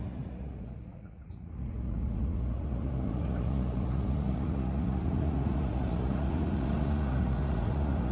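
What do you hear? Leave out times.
JCB 3DX backhoe loader's diesel engine working under load, revving up and easing off again several times as the front bucket pushes soil.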